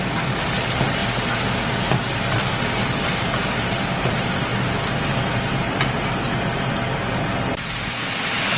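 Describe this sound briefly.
Chopped ginger, garlic, green onion and star anise sizzling in hot oil and caramelized rock sugar in a frying pan, stirred with a spatula.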